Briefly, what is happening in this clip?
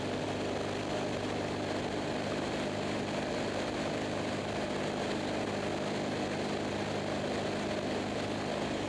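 Engine and propeller of a Sonex light kit airplane droning steadily in cruise, heard from inside the cockpit, with the tone shifting slightly a couple of times.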